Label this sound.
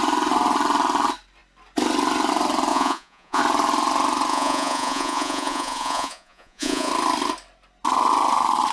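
power chisel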